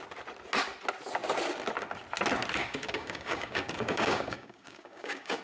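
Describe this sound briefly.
Clear plastic clamshell packaging and plastic wrap being handled and pulled open: crinkling and rustling with thunks, in irregular bursts separated by short pauses.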